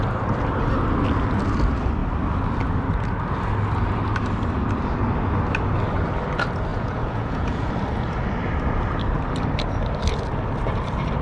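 Steady wind noise buffeting the microphone, with scattered light clicks from fishing tackle being handled while a lure is switched.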